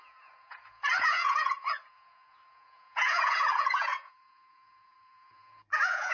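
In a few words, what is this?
turkey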